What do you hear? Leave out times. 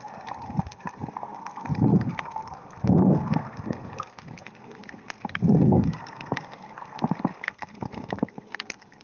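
Underwater sound picked up by a submerged camera.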